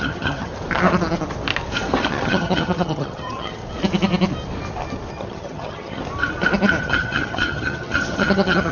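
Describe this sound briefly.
Goats calling in a series of short bleats.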